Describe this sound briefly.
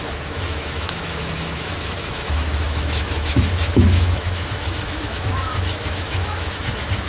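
Cloth rubbing over a vintage Konica L camera's metal body in quick repeated wiping strokes.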